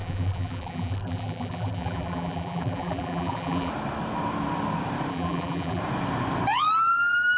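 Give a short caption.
Fire engine siren on an emergency response. A low rumble comes first.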